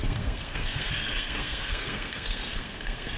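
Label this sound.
wind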